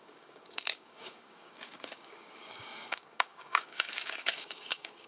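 A plastic gashapon capsule being pried open by hand: a string of sharp plastic clicks and snaps, a few at first and then many in quick succession in the second half.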